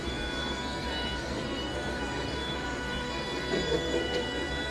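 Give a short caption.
Steady machine hum and noise with several constant high whining tones.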